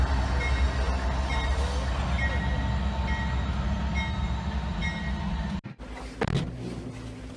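Ferromex diesel locomotive passing close at speed, a heavy steady low rumble, with a short high tone repeating about every three quarters of a second. It cuts off about five and a half seconds in, leaving a quieter steady hum.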